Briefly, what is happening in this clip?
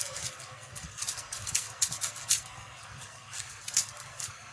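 QiYi 5x5 speedcube being turned fast: a continuous irregular stream of plastic clicks and clacks as its layers are twisted.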